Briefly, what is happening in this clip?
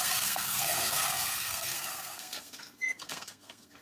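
Rice being washed by hand in water in a rice cooker's metal inner pot.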